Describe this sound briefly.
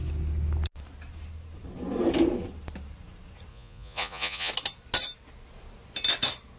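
Kitchen handling sounds: a long run of separate sharp clicks, taps and clinks from a table knife, a small plastic tub and a plate, with a few brief rustling swishes.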